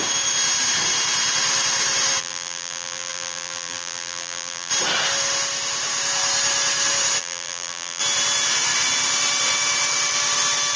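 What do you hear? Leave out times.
CNC router spindle, a router motor fitted with a 6 mm end mill, running with a steady whine as it cuts 3 mm acrylic sheet.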